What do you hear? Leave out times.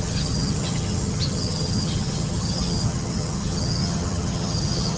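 Insects calling outdoors.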